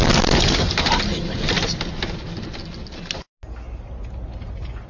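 Semi-truck and car crash: a loud crunching, scraping noise full of debris clattering and crackling, fading over about three seconds. It then cuts off, and a steady low rumble of a car on the road follows.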